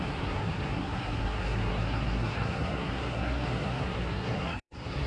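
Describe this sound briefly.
Coach engine rumbling as the bus pulls away across the terminal forecourt, over traffic noise.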